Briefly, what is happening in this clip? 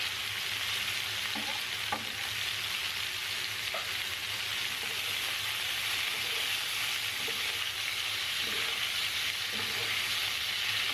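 Leg of lamb steaks searing in hot oil and melted butter in a frying pan: a steady, even sizzle with a few faint clicks here and there.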